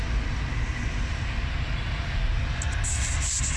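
Class 37 diesel locomotive D6948 approaching, its English Electric engine giving a steady low rumble, with a short hiss about two and a half seconds in.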